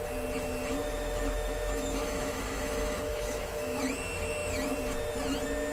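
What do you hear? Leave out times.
Alfawise U10 3D printer running a print: its stepper motors whine in short notes that change pitch as the print head moves, over a steady fan hum. A few sharp clicks stand out along the way.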